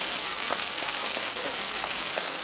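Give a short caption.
Fireworks display going off without pause: a dense, continuous crackling and popping of many small bangs in quick succession.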